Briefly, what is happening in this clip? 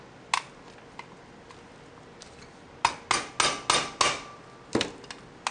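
Irregular clusters of sharp clicks and knocks as a flat-blade screwdriver is forced into the seam of a plastic battery charger case, prying and cracking the plastic, with short pauses between bursts.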